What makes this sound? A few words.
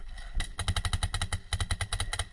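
paintball marker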